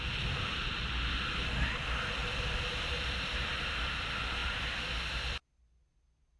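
Loud, steady rush of wind over the microphone of a camera carried by a paraglider pilot in flight. It cuts in sharply just after the start and cuts off abruptly about five seconds in.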